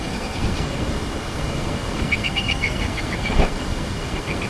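A bird calling in three quick runs of short, evenly spaced chirps over a low rumble, with a single sharp knock about three and a half seconds in.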